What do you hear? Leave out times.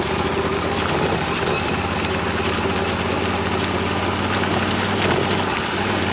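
Yamaha Ténéré 700's parallel-twin engine running steadily at low speed, with tyres rolling over loose gravel and a few short knocks from stones and bumps.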